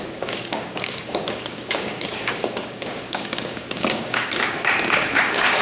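Boots of a file of marching men tapping and thudding on a hard floor in irregular footfalls. Applause begins to build about four seconds in.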